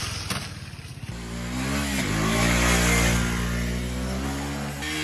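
A KTM Duke's single-cylinder engine runs close by with a fast, even pulsing. About a second in, a motorcycle engine revs hard, its pitch climbing and falling several times.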